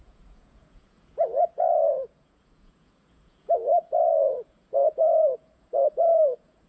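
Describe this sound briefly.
A dove cooing.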